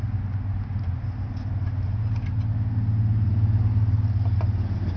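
Low, steady rumble of an engine running off-scene, growing louder about three seconds in, with a few faint clicks as parts are handled on the mower's engine.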